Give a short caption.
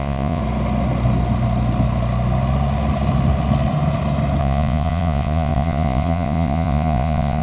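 Bobcat T750 compact track loader's diesel engine running steadily while the machine works.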